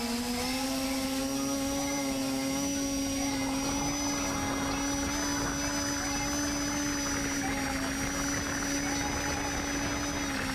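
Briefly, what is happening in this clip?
FPV quadcopter's brushless motors and propellers whining at a steady pitch, heard from the onboard camera.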